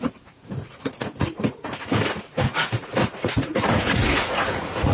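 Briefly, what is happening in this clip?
Scissors snipping through packing tape on a cardboard box, with crackling of tape and cardboard.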